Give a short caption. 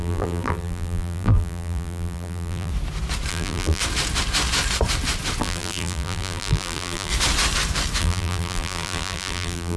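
Red pepper flakes (gochugaru) shaken out of a plastic bag onto a bowl of ramen: rapid runs of rustling, pattering taps.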